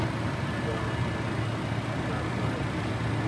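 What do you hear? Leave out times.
Steady low hum and rush of a Boeing 747-400's engines running at ground idle after start, heard inside the cockpit.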